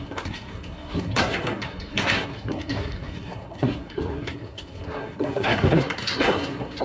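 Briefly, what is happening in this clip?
Dairy-beef steers mooing again and again, in several long drawn-out calls spread across the stretch, with knocks and rattles in between from steel pipe gates.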